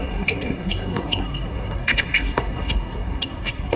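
Tennis rally on a hard court: sharp pops of racquets striking the ball, with tennis shoes squeaking on the court surface.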